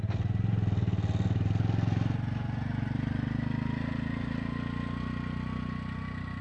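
Small engine of a three-wheeled mototaxi running with a rapid, even putter as it drives off along a dirt road, slowly fading over the second half.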